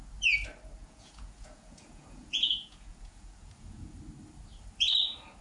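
Canary calling: three short chirps about two seconds apart, each sliding down in pitch.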